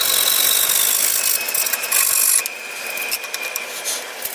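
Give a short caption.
Wood lathe turning a gnarled root.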